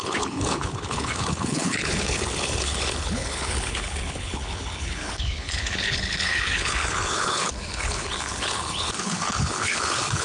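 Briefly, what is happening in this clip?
Toy racing car's plastic wheels rolling and scraping over a rough concrete wall as it is pushed back and forth by hand, with scattered clicks.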